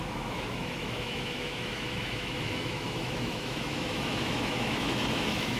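Laserwash brushless in-bay car wash running, heard from inside the car: a steady machine hum with water spray hissing against the body, growing a little louder near the end.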